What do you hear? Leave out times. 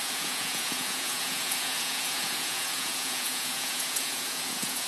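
Heavy rain pouring in a thunderstorm.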